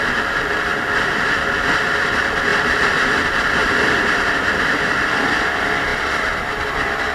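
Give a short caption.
Suzuki Let's 4 50cc four-stroke scooter riding in traffic: a steady rush of wind and road noise over the engine's drone.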